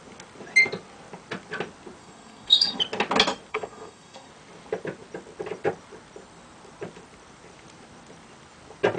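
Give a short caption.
Quarter-inch Allen wrench turning out a pinball machine's back box hinge bolt: irregular metallic clicks, clinks and scrapes as the key turns and is repositioned, with now and then a brief ringing ping.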